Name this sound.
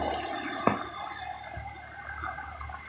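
car tyres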